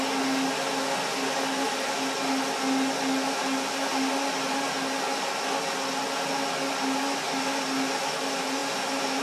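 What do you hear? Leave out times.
High-powered countertop blender running at full speed, blending spinach, bananas and coconut milk into a smoothie.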